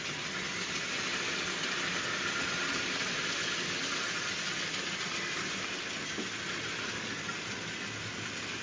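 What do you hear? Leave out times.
Hornby Dublo Co-Co diesel-electric model locomotive running with a train of wagons: its ring-field motor whirring and its wheels rattling steadily along the track, swelling and fading gently.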